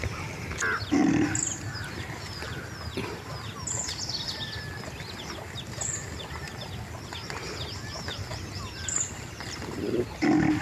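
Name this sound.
birds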